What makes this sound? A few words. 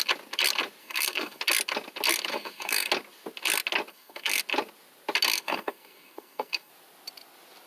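ratchet wrench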